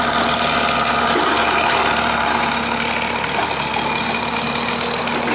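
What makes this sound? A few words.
engine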